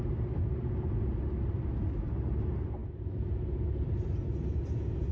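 Steady road and engine rumble of a vehicle cruising at highway speed, heard from inside the cabin, dipping briefly a little past halfway.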